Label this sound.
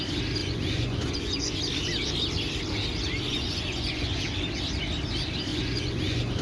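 birds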